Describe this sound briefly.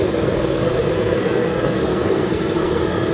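National Optronics 7E patternless lens edger running: a steady motor hum over a whirring machine noise.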